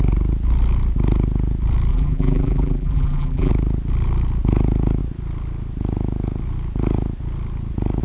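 Domestic cat purring, in even low pulses a little under two a second, somewhat softer from about halfway.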